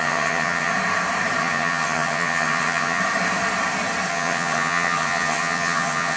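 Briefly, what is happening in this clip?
Bulleid rebuilt Battle of Britain class steam locomotive standing still, giving off a steady hum and hiss.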